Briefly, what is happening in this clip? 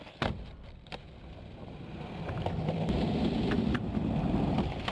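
Skateboard wheels rolling over a concrete skatepark with a steady rumble, broken by many sharp clacks of the board popping and landing tricks.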